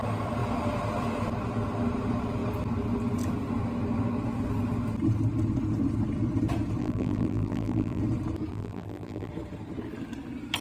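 A kitchen appliance running with a steady rumble, which stops with a sharp click about ten and a half seconds in.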